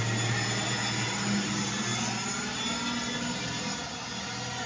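Caterpillar 950 wheel loader's diesel engine running steadily as the loader works, a low even drone that eases a little near the end.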